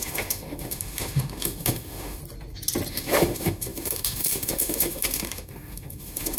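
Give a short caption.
Red squirrel gnawing and cracking pine-nut shells taken from a large pine cone.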